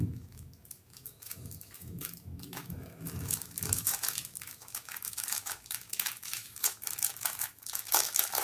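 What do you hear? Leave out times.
Cellophane shrink wrap being torn and peeled off a plastic CD jewel case, crackling and crinkling.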